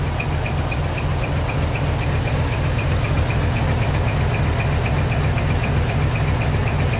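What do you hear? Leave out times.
Diesel engine of a Japanese decorated art truck (dekotora) fitted with a split exhaust manifold (mani-wari), running at a steady idle with a rhythmic exhaust rap.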